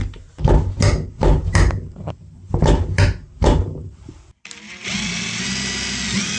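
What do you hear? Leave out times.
Hand tools clicking and clunking on a shower valve's handle and corroded stem, with a cordless drill whirring in several short runs, the last one driving a screw into a wooden board.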